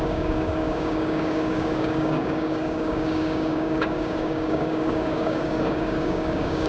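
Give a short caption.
Motors running steadily: a constant pitched hum over a rumbling haze.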